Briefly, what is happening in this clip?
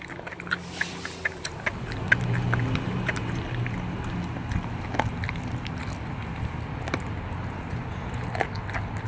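Renascence Bulldogge puppy chewing a raw chicken leg quarter: irregular crunches and clicks as its teeth work the raw bone and meat, over a low background hum.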